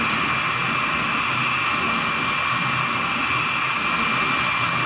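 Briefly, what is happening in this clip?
CNC router spindle running at high speed with a steady high whine while its tapered carving bit mills a relief into wood, with the hiss of the cut throughout.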